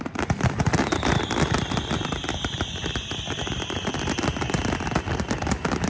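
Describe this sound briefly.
Large fireworks display: a dense, continuous barrage of shell bursts and crackling.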